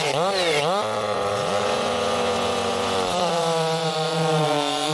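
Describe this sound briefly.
Two two-stroke chainsaws running at high revs and cutting through a timber cant, their engine pitch sagging as the chains load up in the cut and climbing again, over and over.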